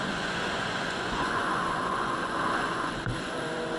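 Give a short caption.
Sportbike engine running at a steady road speed under a rush of wind, its pitch creeping slowly upward.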